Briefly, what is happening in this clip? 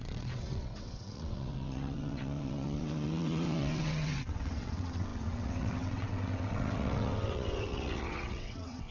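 An ATV engine running close by, with a low steady rumble.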